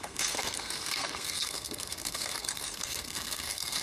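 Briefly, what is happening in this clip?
Plastic wrapping on a pack of firecrackers crinkling and tearing as it is handled and opened by hand.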